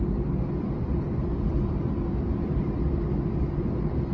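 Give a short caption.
Cabin noise inside an Airbus A321-211 taxiing: a steady low rumble from its idling CFM56 engines and airframe, with a faint steady hum.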